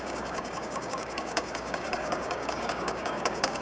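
A utensil stirring a thick mixture in a stainless-steel mixing bowl, with faint, rapid, irregular clicks and scrapes against the metal.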